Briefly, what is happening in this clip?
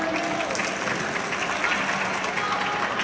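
Spectators clapping after a goal, with a few voices calling out.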